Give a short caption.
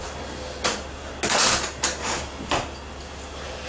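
Metal springform cake pan being unclipped and lifted off a baked sponge cake: a handful of short clicks and knocks.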